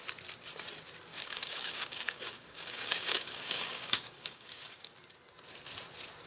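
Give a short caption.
Dry corn husks being torn and stripped off an ear of corn by hand, a knife helping to pry them loose: irregular crackling and rustling with sharp tearing sounds.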